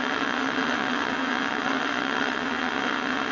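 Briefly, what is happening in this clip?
A La Germania 850 W vacuum cleaner running at a constant speed: a steady rush of air over the motor's whine, with a low hum underneath.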